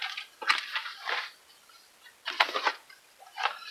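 Soft rustling and scraping of comic books in plastic bags with backing boards being handled and swapped, in a few short bursts.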